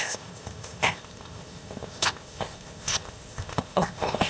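Several cats licking wall-mounted lick treats: a string of short, wet tongue clicks and smacks at irregular intervals, the loudest about four seconds in.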